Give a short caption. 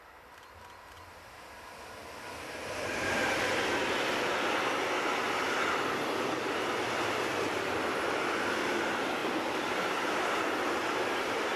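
Freight train of tank wagons hauled by an electric locomotive passing close by, its wheels rumbling and clattering on the rails.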